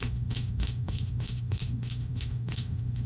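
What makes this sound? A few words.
fingernails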